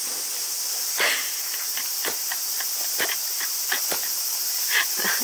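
Steady, high-pitched chorus of insects, with scattered light clicks and knocks over it about once a second.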